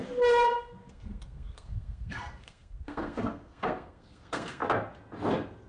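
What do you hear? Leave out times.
Workshop sounds from assembling a timber workbench: knocks and clatter of timber and metal fittings.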